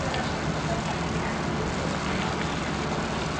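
Steady hiss and low hum of an old archival sound recording, with no speech.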